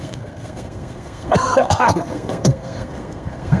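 A man coughing in a short fit: a cluster of coughs about one and a half seconds in, another shortly after, and one more near the end. It is a smoker's cough from COPD.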